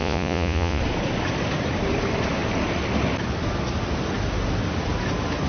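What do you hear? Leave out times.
Shallow mountain stream rushing over rocks, a steady loud wash of water.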